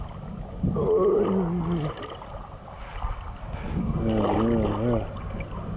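Two drawn-out wordless vocal sounds from a person, the first falling in pitch about half a second in, the second wavering a little past three and a half seconds in, over a steady low rumble of shallow seawater moving around the camera.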